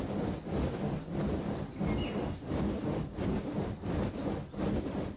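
Puffypaws Timber Wolf inflatable vinyl ride-on toy creaking and rubbing under a rider bouncing on it, about two bounces a second, with a brief squeak about halfway through.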